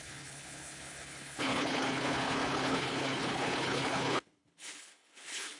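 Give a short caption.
Metal chain rattling into a steel fuel tank.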